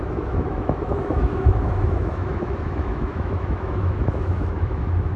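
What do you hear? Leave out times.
Road traffic crossing the bridge overhead: a steady low rumble.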